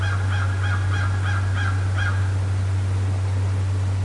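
A bird calling a quick run of about seven short, clear notes, about three a second, stopping a little past two seconds in. Under it runs a steady low hum.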